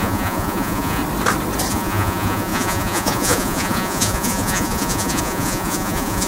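Hand-stitching leather: needles and thread pulled through punched holes give faint scratchy rustles and light clicks, two sharper ones about one and three seconds in, over a steady low electrical hum.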